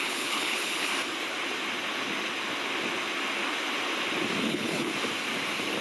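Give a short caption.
Iguazu Falls' massive waterfall.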